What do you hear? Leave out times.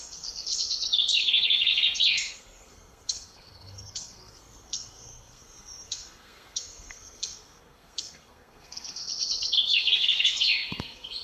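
A songbird singing.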